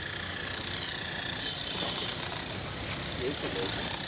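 Steady motor-vehicle engine noise with a low hum, and faint voices about three seconds in.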